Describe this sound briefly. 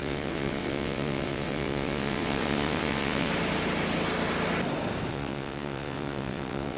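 Farm machinery running steadily: a grain auger at a hopper-bottom bin and idling semi truck engines.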